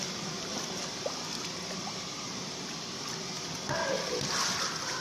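Water sloshing against an inflatable water-walking ball as a person crawls inside it: a steady rushing noise, with a couple of sharp knocks about four seconds in.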